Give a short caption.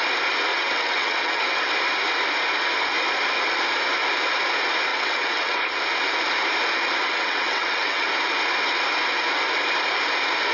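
Steady hiss of static from an Icom communications receiver tuned to 119.900 MHz AM in the aircraft band: the open-squelch noise of an empty channel between transmissions.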